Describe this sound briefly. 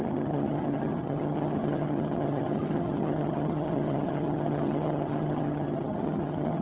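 Steady cabin noise inside a Boeing 737-800 in flight: the even rush of airflow over the fuselage mixed with the drone of its CFM56 turbofan engines.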